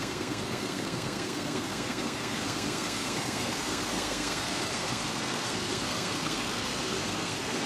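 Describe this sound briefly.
Plasser & Theurer PM 1000 URM track renewal machine running steadily.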